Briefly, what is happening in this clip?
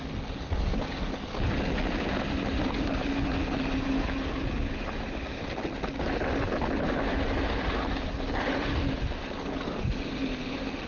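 Wind rushing over the camera microphone and mountain bike tyres rolling over loose dirt and gravel, rising and falling with the riding.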